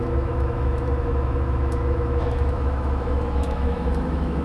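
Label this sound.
machinery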